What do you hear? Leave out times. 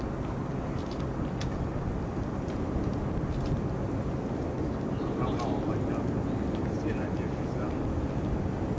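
Steady low outdoor rumble, with faint voices now and then.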